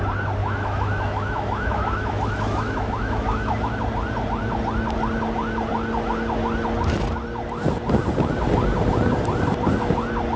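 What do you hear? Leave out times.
Emergency vehicle sirens on a fast, rapidly repeating yelp, over a steady low engine drone.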